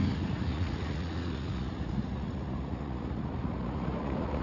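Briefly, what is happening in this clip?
City street traffic: cars and motorcycles going by on the road beside the footpath, with a steady hum of engines.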